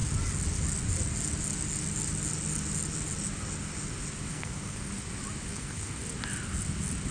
Châtillon-sur-Seine, France - Storm
During this evening, it's an hot and threatening athmosphere. A violent storm is brewing on the horizon. There's a lot of locusts and mosquitoes. During this night, we had 7 dangerous storms, whose 2 were enormous, and 2 storms again in the morning. Exhausting !